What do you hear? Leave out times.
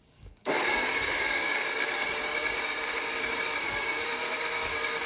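Electric mixer grinder running with its small steel chutney jar, grinding chopped tomatoes, chillies and garlic into chutney.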